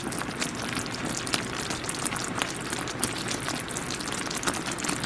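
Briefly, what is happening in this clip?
Sugar and corn-syrup candy syrup at a full rolling boil in a saucepan, bubbling steadily with many fine crackles and pops as it climbs toward 250 °F, the hard-ball stage.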